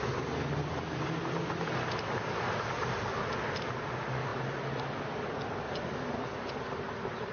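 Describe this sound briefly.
Steady city traffic and road noise heard while moving along a street, with a low rumble and a few sharp light clicks.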